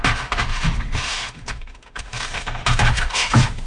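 Plastic packaging being handled to get small plastic accessory parts out: rapid, irregular crinkles and clicks, with a brief pause about two seconds in.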